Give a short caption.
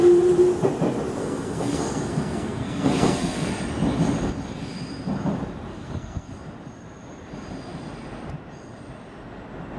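JR Central 373 series electric multiple unit pulling out of the station: its motor whine rises in pitch as it gathers speed, and the wheels click over the rail joints.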